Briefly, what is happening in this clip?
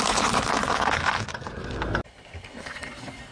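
A car tyre rolling over objects on asphalt and crushing them: several separate bursts of cracking and crunching with short pauses between, one of them a plastic model car splitting under the wheel.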